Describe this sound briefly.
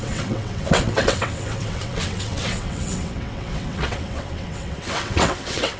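Scattered knocks, clicks and rustles of a person handling gear by hand.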